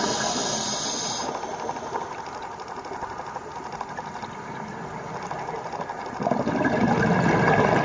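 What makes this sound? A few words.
scuba regulator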